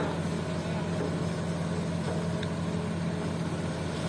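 Diesel engine of a Hitachi hydraulic excavator running steadily while it loads a dump truck, with one brief sharp knock just after the start.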